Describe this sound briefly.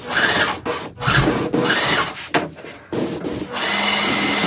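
Airless paint sprayer gun (Graco X17, fine-finish low-pressure tip) spraying shellac-based primer.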